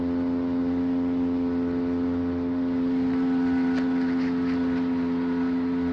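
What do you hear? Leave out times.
Jet ski engine running at low speed with water noise.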